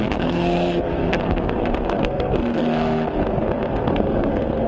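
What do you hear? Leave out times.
A 1951 HW Alta-Jaguar's Jaguar straight-six engine, heard from the cockpit, accelerating hard.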